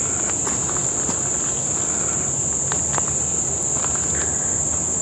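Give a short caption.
A steady, high-pitched insect chorus drones on without a break.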